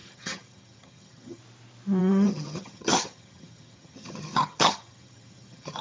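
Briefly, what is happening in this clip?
French bulldog vocalizing to be let up onto a lap.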